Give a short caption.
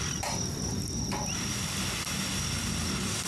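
Steady high insect trill under a low outdoor hum, with a few sharp clicks scattered through it.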